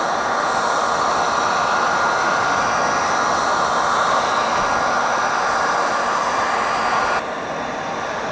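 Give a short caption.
Handheld Wagner heat gun running, its fan blowing a steady rush of hot air onto vinyl wrap film to set the edges.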